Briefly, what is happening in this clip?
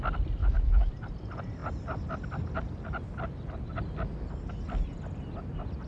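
Red-legged partridges calling around a caged decoy partridge.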